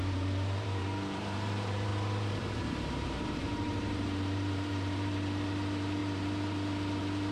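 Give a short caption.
Peugeot 205's 1.4-litre 16-valve TU3JP4 rally engine running under load on a rolling road, driving the front wheels on the rollers and held at steady revs for long stretches.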